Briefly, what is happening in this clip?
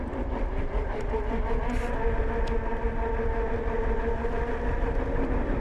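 Ride noise from a mountain bike: wind on the microphone and the rolling of the tyres.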